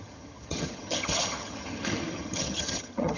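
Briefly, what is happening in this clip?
Scattered clicks, knocks and rustles of metal parts being handled and fitted.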